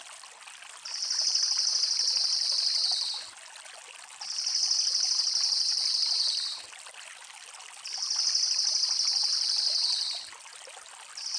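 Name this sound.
crested jay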